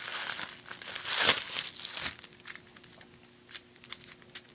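Crinkling and rustling of wrapping being pulled off a Pepsi can, loudest about one and a half seconds in, then a few light clicks and taps as the can is handled.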